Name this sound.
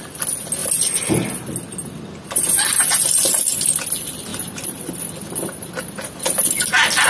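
bells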